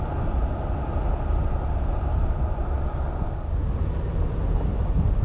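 A van driving slowly over a rough dirt road: steady, uneven road and engine noise.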